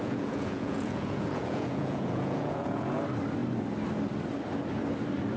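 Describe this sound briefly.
Motorcycle engines running at low speed in a crowded street, a continuous low rumble with slight rises and falls in pitch, mixed with the murmur of crowd voices.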